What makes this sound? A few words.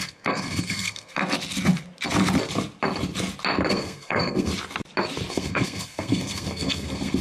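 mortar and pestle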